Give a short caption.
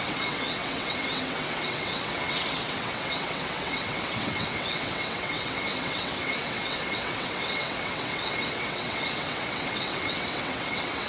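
Evening chorus of insects: many rapid high chirps over a steady high trill, continuous.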